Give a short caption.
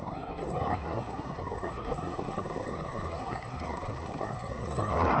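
Wind rushing over the microphone, with tyre and road noise from a car driving along.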